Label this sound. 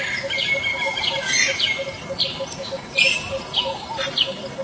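animal calls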